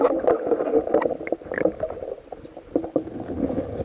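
Water sloshing and churning around a camera held underwater, with irregular knocks and clicks as hands and camera move against stones on the streambed.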